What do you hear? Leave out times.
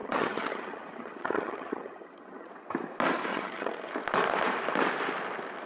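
Aerial firework shells bursting one after another: about a dozen sharp booms at irregular intervals, a few coming in quick pairs, each trailing off in an echo.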